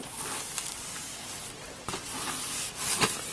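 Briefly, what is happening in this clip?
Hot covering iron sliding over thin plastic laminating film on a foam wing. The film gives a faint rustling crackle, with a few soft clicks.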